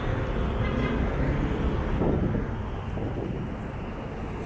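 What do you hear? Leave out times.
Busy multi-lane road traffic heard from above: a steady rush of passing cars, buses and motorcycles.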